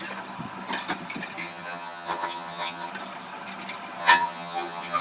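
A steel ladle stirring and scooping kadhi in a stainless steel pot, with irregular light clinks and scrapes against the pot and two sharper clinks near the end. The buttermilk is being stirred constantly so that it does not split before it comes to a steam.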